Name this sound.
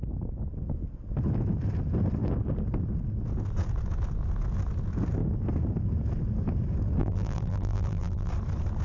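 wind noise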